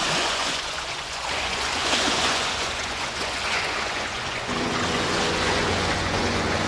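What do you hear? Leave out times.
Small waves washing onto a sandy, stony shore.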